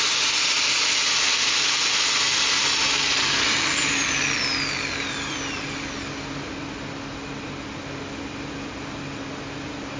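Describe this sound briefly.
Stanley angle grinder with an abrasive cutting disc cutting through a steel bar, a loud, steady grinding.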